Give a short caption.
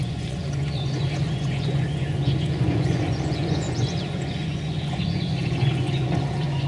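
Running water trickling and pouring steadily, with scattered faint bird chirps.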